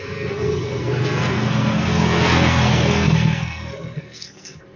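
A motor vehicle's engine swelling to a peak about three seconds in and then fading away, as of a vehicle passing by.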